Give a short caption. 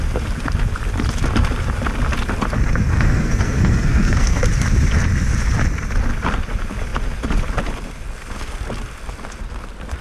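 Mountain bike running fast down a rough forest singletrack: wind rumbling on the bike-mounted or helmet camera's microphone, with tyres crunching over dirt and stones and the chain and frame rattling in quick clicks and knocks. The rumble swells and dips as the speed changes.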